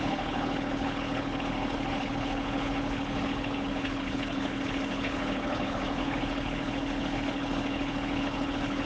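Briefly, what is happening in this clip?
John Deere 1025R's three-cylinder diesel engine idling steadily.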